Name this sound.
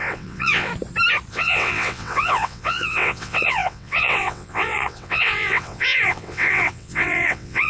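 puppy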